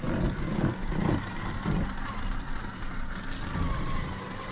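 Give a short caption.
Gmade GS02F Buffalo RC crawler running: its electric motor and gear drive whine steadily, the pitch wavering up and down as the throttle changes.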